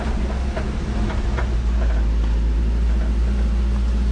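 A resort shuttle cart's engine running with a steady low drone as the cart drives along a paved path, with a few faint knocks.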